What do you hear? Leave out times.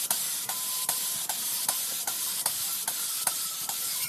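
Gravity-feed paint spray gun spraying, a steady hiss of compressed air and atomised paint.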